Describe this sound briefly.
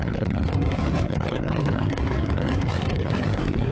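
Loud, steady wind noise as strong mountain wind (around 40 mph) blows across the microphone, a dense rushing sound heaviest in the low end.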